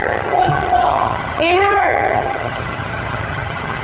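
Speech only: a voice says two short bits the recogniser did not catch, followed by quieter steady background noise.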